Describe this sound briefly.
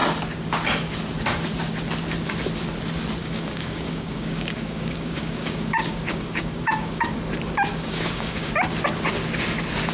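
Young Staffordshire bull terrier puppies whimpering.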